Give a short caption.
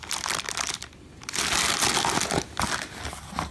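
Plastic packaging bag and cardboard insert crinkling and rustling as they are handled.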